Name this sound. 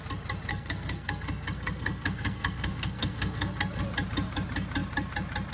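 diesel engine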